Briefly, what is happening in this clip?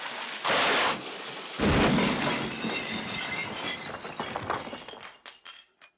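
A bathtub crashing through a collapsing floor and ceiling.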